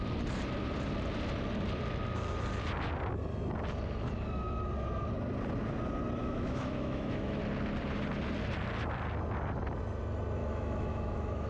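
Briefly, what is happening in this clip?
CFMoto X8 EFI ATV's V-twin engine running while riding.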